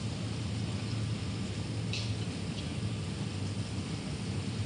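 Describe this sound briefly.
Steady low droning hum of machinery, unchanging throughout.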